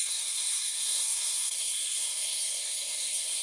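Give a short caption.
Cartridge-needle tattoo pen machine running with a steady hum as the needle works ink into skin along the outline.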